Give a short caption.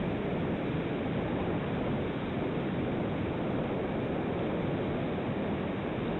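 Steady, even rushing noise picked up by the outdoor microphone of a cliff-top eagle nest camera above the sea, with no eagle calls.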